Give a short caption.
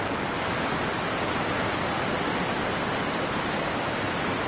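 Steady rushing of white-water river rapids, an even roar of water.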